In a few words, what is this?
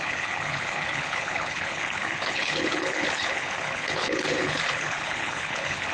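simmering curry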